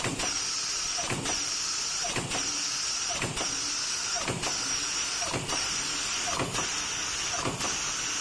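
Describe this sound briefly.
Punch press running a progressive die with an in-die tapping unit, cycling continuously.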